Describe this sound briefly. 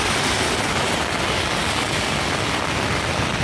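Steady rain falling, an even hiss that holds at the same level throughout.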